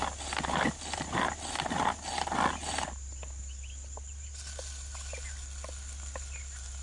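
Hand-pulled vegetable chopper being worked with quick, rattling pulls for about three seconds as it chops tomatoes. Then a few light ticks of a spoon scraping the chopped tomato out of the chopper's plastic bowl.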